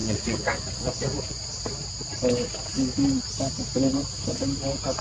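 Steady, high-pitched drone of a forest insect chorus, with indistinct voices chattering underneath in short broken snatches.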